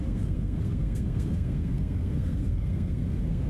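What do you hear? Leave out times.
Steady low rumble of airflow and jet engines inside the cabin of an Airbus A320 on approach with its flaps extended, with a faint steady hum running through it.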